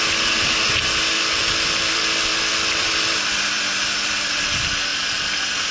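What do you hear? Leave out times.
Honda Super Cub's small single-cylinder four-stroke engine running under way, with wind and road noise.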